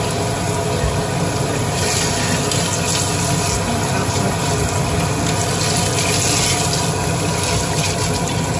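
Kitchen tap running steadily into a stainless steel pot, filling it with water over soaking moss.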